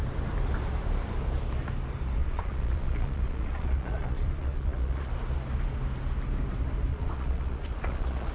Hong Kong, Kennedy Town, 西環 - Binaural recording -- Exiting the Belcher Bay Harbourfront Promenade in Kennedy Town
This is a binaural recording. I am walking along the south-west exit of the "open space" in Kennedy Town. There are many people milling about, sitting around the benches, walking along the promenade. You can also hear briefly the waves crashing against the dock next to the promenade. It's a little chaotic, although on this night it was perhaps less crowded than usual. You can also hear a couple arguing in Cantonese.
25 February 2021, 20:26